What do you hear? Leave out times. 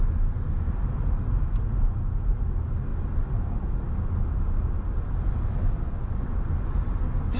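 Steady low rumble of a car driving: engine and road noise.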